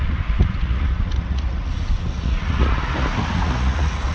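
Wind buffeting the microphone of a camera on a moving road bicycle, a steady fluttering rumble with tyre hiss over a concrete street. A louder hiss swells up about halfway through.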